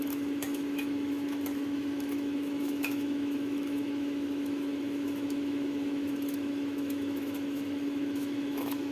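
A kitchen appliance's fan motor running with a steady hum, with scattered light clicks as tongs turn chicken wings in a foil-lined air fryer basket.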